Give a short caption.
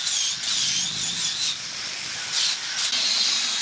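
Handheld angle grinder grinding and sanding a large wooden turning on a lathe: a high whine over a rasping hiss, briefly easing off the wood again and again.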